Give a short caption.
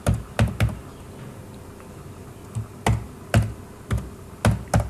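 Keys struck one at a time on a computer keyboard, about fifteen separate clicks at an uneven pace.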